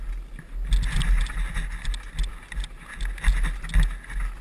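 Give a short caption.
Hardtail mountain bike descending a rough dirt trail, heard through a helmet-mounted camera: a low, uneven rumble with irregular knocks and rattles as it goes over roots and rocks.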